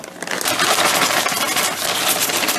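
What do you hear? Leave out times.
Plastic zip-top bag crinkling and rustling as gypsum cement powder is shaken out of it into a plastic mixing bowl.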